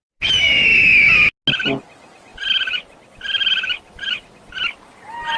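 Animal calls: a loud call of about a second, falling slightly in pitch, then a run of about six short calls. A long gliding tone starts near the end.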